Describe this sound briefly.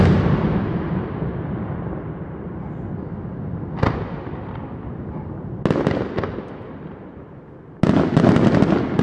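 Aerial firework shells bursting in quick succession.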